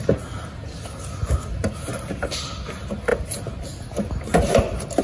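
Snapper mower drive shaft and pivot bracket being moved by hand in the pivot bushing: scattered light metal clicks and knocks, the loudest about four and a half seconds in.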